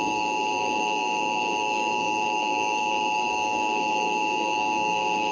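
Emergency Alert System attention signal: a steady two-tone alarm (853 and 960 Hz) held without a break, with shrill higher overtones.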